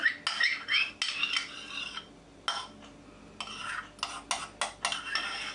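Metal spoon clinking and scraping against the yogurt container and serving bowl as thick whisked yogurt is spooned onto the chaat: a string of sharp clicks with soft scraping between them.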